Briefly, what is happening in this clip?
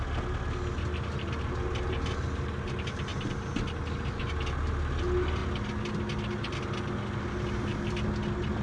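Renault farm tractor's diesel engine running steadily, heard from inside its cab.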